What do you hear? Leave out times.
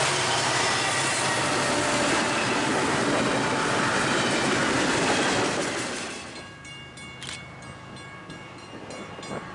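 Union Pacific freight train led by an EMD SD70ACe diesel locomotive passing close at speed: loud engine noise.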